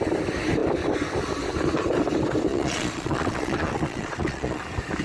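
Wind buffeting the microphone: an uneven rumbling noise that swells and drops in gusts.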